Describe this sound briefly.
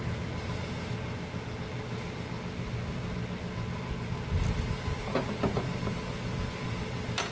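Steady low hum of an idling engine.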